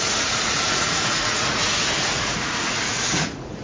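Cardboard box sleeve sliding along a styrofoam inner box, a steady scraping hiss that stops suddenly about three seconds in as the sleeve comes free. A light knock comes near the end.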